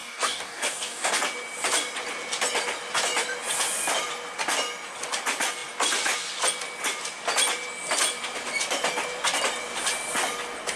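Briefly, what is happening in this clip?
GO Transit bilevel passenger coaches rolling past close by, their steel wheels clicking rapidly and unevenly over rail joints, with a thin steady wheel squeal underneath.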